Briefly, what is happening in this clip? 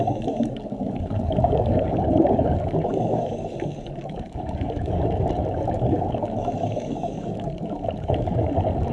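Muffled underwater sound heard through a camera housing.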